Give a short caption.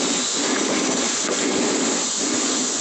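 Steady insect buzz in summer woodland.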